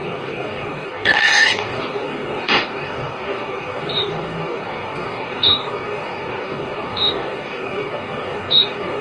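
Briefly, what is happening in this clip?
Steel spoon clinking against a steel bowl and the tava.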